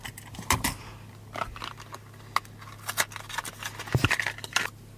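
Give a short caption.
Irregular light clicks and rattles over a steady low hum.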